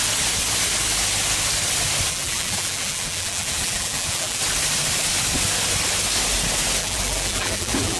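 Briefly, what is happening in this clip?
Steady trickle of water splashing into a garden fish pond.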